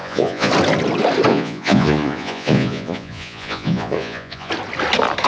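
Irregular knocks and rustling as freediving gear (mask, hood and fins) is handled and pulled on aboard a small boat.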